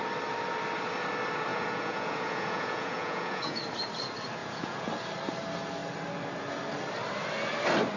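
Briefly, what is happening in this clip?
M1 Abrams tanks on the move, the gas-turbine engine running with a steady whine over the noise of the running gear, in several clips spliced together.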